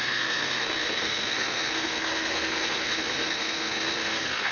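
Moulinex electric mini chopper running steadily with a constant motor whine as it purées broccoli and cheese with a little cooking water. It is switched off near the end, and the whine falls away as the blade spins down.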